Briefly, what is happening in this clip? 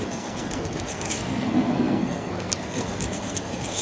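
Comb teeth scratching through hair and across a flaky scalp.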